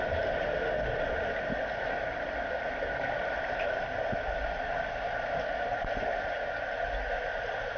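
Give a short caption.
Swimming pool heard underwater through a submerged camera: a steady hum and hiss with low bumps.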